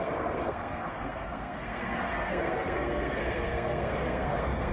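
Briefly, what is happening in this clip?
Twin jet engines of an Airbus A320-family airliner running at taxi power, a steady jet roar and whine, with wind buffeting the microphone underneath.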